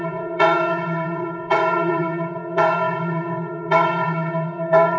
Rue du 13 Août, Tourouvre au Perche, France - Tourouvre au Perche - Église St-Aubin
Tourouvre au Perche (Orne)
Église St-Aubin
Volée cloche 2